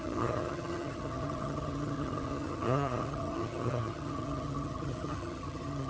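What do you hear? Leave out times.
Snowmobile engine running under a varying throttle, its pitch rising and falling again and again, with a steady higher whine over it. A few sharp knocks break in.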